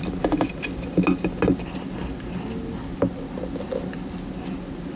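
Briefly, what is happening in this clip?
Hands and a screwdriver working on a bookshelf speaker's bass driver as its screws are taken out and the driver is lifted from the baffle: scattered clicks and knocks.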